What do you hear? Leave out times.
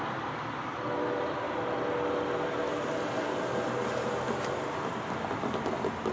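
NJ Transit GP40PH-2B locomotive's K5LA air horn sounding several blasts as the train moves away, fainter with each one, over the low rumble of the departing train.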